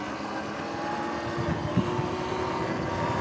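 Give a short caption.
Sur-Ron X electric dirt bike's motor whining under way.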